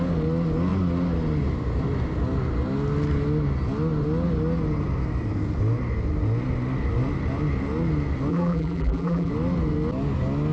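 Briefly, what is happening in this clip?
Snowmobile engine running under load while being ridden, its pitch rising and falling over and over as the throttle is opened and eased.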